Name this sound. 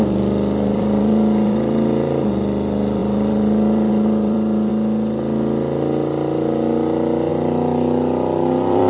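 car engine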